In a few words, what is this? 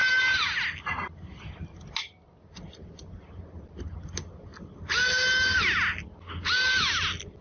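electric screwdriver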